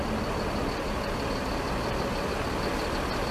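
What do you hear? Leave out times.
Steady running noise of a large diesel vehicle close by, with no distinct events.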